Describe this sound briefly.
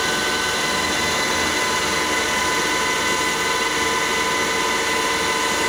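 CNC lathe running a machining cycle dry, without coolant: a steady spindle whine with several held tones over the noise of the tools cutting a small primer module.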